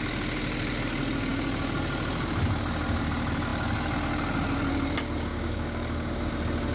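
Volvo EC210BLC excavator's six-cylinder diesel engine running steadily at idle, now that its replaced high-pressure fuel pump has it starting and running again. A brief low thump sounds about two and a half seconds in.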